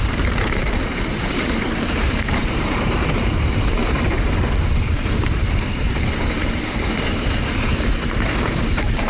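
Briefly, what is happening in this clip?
Wind rushing over the microphone of a mountain bike descending a dirt flow trail at speed, with the tyres rolling on hardpacked dirt underneath. Brief clicks and knocks from the bike are scattered through it.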